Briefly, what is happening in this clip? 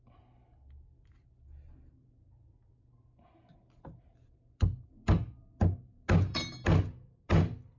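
Hammer striking a steel centre punch to drive an aluminium Lee plug back into its bore in a diesel injector rocker arm.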